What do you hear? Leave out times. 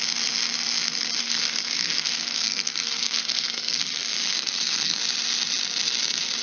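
Wire-feed welder arc crackling steadily as a steel pipe stub is welded onto a steel tank.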